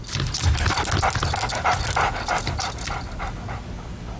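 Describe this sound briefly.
A dog panting, with the metal tags on its collar jingling as it moves.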